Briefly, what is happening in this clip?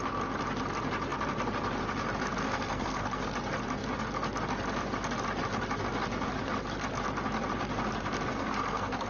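Tractor engine running steadily under load, driving a Delta chain trencher whose digging chain cuts a narrow trench through soil.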